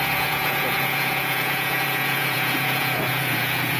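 A machine running steadily with a constant low hum, like an idling engine.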